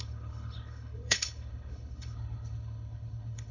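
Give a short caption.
Scissors snipping and trimming a small plastic part.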